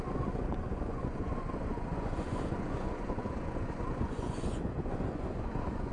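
Motorcycle riding along the road: engine running steadily under way, with heavy wind rushing over the microphone and a steady whine that sags a little in pitch.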